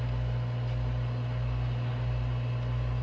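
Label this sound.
hum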